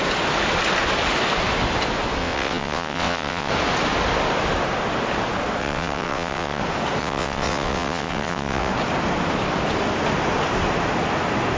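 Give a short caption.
Sea surf washing steadily against a rocky shore, with wind rumbling on the microphone.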